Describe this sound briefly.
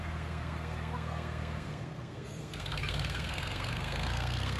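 Diesel tractor engines of a Swaraj 855 and a Mahindra Arjun 555 pulling against each other.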